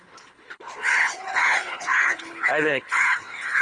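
A bird calling over and over, in short calls about two a second, with one spoken word about three seconds in.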